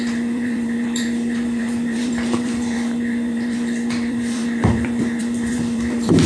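A German Shepherd/Lab mix and a Shepsky puppy play-wrestling on a dog bed, mostly quiet over a steady low hum. Near the end come two brief scuffle sounds from the dogs, the second one the loudest.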